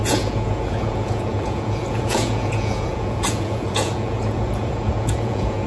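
Mouth sounds of a person eating soy-braised pork bones by hand, smacking and sucking the meat off the bone: irregular sharp smacks, the loudest about two seconds in, over a steady low hum.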